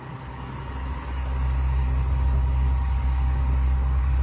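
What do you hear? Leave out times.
Western Star crane truck's Cummins ISM turbo-diesel engine running, a low rumble with a thin steady whine over it. The rumble dips and swells a few times.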